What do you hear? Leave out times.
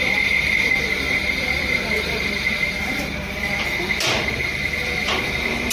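A steady, high-pitched insect trill that holds one pitch throughout.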